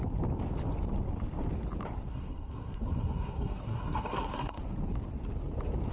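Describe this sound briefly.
Wind buffeting an action camera's microphone over the rumble and rattle of a Giant Reign mountain bike running fast down a dirt singletrack.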